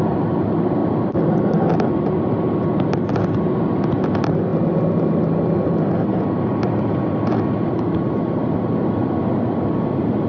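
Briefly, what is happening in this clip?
Jet airliner cabin noise during the climb after takeoff: a steady, loud rush of engine and airflow noise heard inside the cabin.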